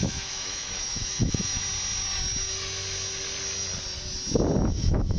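Align T-Rex 450 Pro V2 electric RC helicopter hovering: a steady high whine with a lower hum from the spinning rotor head. The main blades are out of track after a blade strike, which is taken for the cause of the noise. The hum drops away about four seconds in as a short rush of low noise comes in.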